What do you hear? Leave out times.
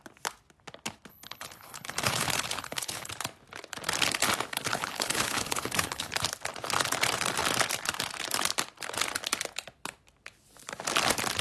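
Plastic snack bag of Knoppers Minis wafers crinkling as fingers squeeze and rub it. The crinkling comes in long bursts with short pauses between them.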